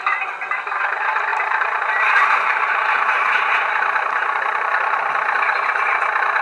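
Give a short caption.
Model class 03 diesel shunter's DCC sound decoder (Wheeltappers sound file) playing diesel shunter engine sound through the loco's small speaker as it pulls away with a train of wagons.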